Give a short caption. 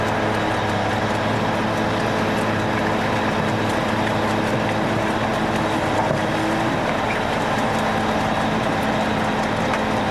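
Heavy diesel engine of trenching machinery running loud and steady at a constant speed.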